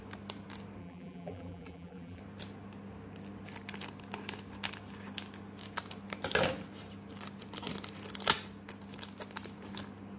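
Foil wrapper of a Pokémon trading-card booster pack crinkling and tearing as it is handled and torn open, with two louder crackles about six and a half and eight and a half seconds in. A faint steady low hum runs underneath.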